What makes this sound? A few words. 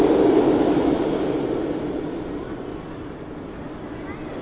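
roller coaster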